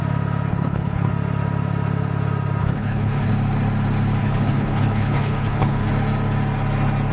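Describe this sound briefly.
John Deere tractor's diesel engine running steadily with its PTO snowblower engaged, heard from inside the cab, a low drone with a faint steady whine.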